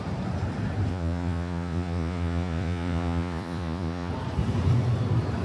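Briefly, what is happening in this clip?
Outdoor amusement-park ambience.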